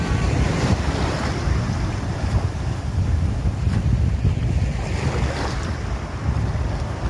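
Wind buffeting the microphone over shallow surf washing and water splashing around legs and a cast net being dragged in. The wind gives a steady low rumble under the wash of the water.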